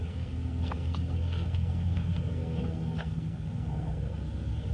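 A steady low hum with a few faint, light clicks and rustles scattered over the first few seconds.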